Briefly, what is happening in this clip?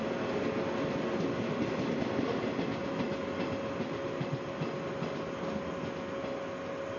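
Yellow electric train, Okayama depot set A06, pulling out and running away along the track.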